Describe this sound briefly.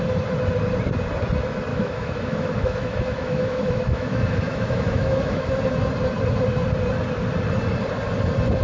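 Buggy driving along a tarmac lane: a steady whine over a low rumble from the wheels, with occasional small knocks and rattles.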